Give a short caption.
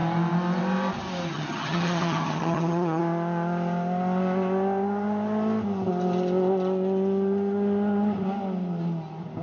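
Rally car engines at high revs on a tarmac stage: one passes close with its note falling away.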